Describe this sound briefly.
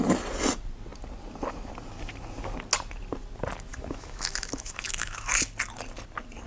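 Close-miked chewing of soy-sauce-pickled seafood: irregular mouth clicks and smacks.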